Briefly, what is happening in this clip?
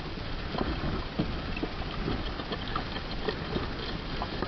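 Handling noise from clothing rubbing against the camera's microphone, with scattered small clicks and knocks over a steady low rumble.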